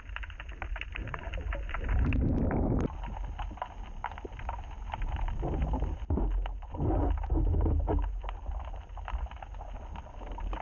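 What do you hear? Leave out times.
Underwater sound picked up by a submerged camera: a steady low rumble of water with many scattered clicks and crackles.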